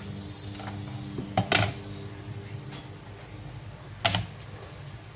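Wooden trivet and ceramic plate knocking against a gas hob's pan support, a few separate clatters, the loudest a quick double knock a little under two seconds in and another past the four-second mark. A low steady hum sits underneath in the first half.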